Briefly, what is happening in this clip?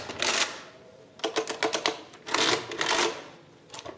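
Victor Series 6 and Series 7 mechanical adding-listing machines being worked: number keys click down, and the side crank handle is pulled to add and print each entry.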